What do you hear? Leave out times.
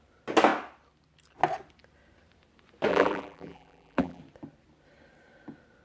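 Stiff clear plastic packaging tray crackling and scraping in a few short bursts as a large vinyl figure is pulled free of it, with sharp knocks of hard vinyl on a wooden tabletop as the figure is set down.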